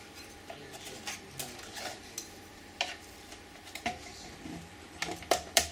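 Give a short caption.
A flat screwdriver prying the plastic bezel off a Fiat 128 instrument cluster housing: irregular clicks and small knocks of the blade and the plastic.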